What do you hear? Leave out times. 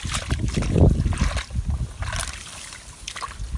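Water sloshing and splashing in a shallow, weedy canal as a person wades and rakes his hands through the muddy water and water plants. The splashes come irregularly.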